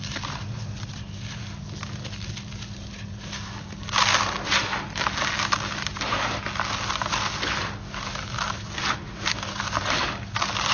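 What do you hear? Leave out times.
Dry cement lumps being crushed and crumbled by hand, gritty crunching with powder and grit pouring into a plastic tub.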